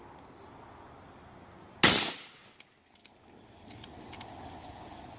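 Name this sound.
rifle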